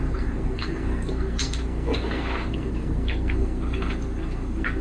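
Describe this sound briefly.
People chewing mouthfuls of fast-food burger and fries, with soft wet mouth sounds and a few light clicks, over a steady low hum.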